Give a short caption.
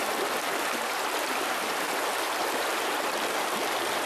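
Shallow stream flowing and rippling over rocks.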